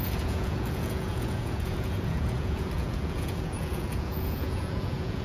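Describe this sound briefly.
City street traffic noise with a steady engine and tyre rumble.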